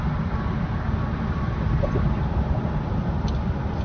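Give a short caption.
Steady engine and road noise inside the cabin of a 2003 Chevrolet Suburban cruising at highway speed, the engine holding an even rpm.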